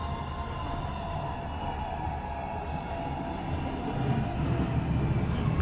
Szewska, Kraków, Poland - (331) Manifa
Recording of passing Manifa on International Women's Day.
Recorded with Soundman OKM on... iPhone (with some zoom adapter I guess...)
województwo małopolskie, Polska, March 2018